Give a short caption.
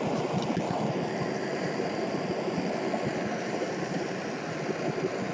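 Gas torch flame hissing steadily against the foil lid of a charring plastic yogurt cup.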